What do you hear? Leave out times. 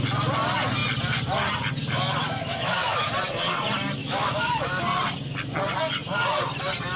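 White domestic ducks quacking, with many short nasal calls coming in quick succession, several birds overlapping.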